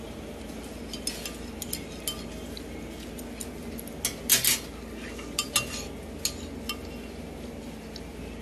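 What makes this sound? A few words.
dishes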